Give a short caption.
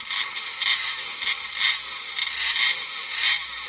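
Small two-stroke motorcycle engines revving in short repeated bursts at a race start.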